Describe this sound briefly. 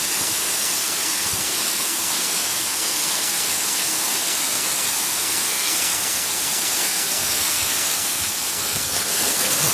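Wet-weather waterfall pouring over a rock bluff, swollen by heavy rain.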